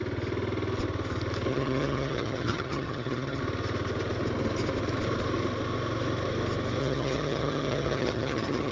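Motorcycle engine running steadily at low speed while being ridden over a cobblestone street, with tyre and road noise.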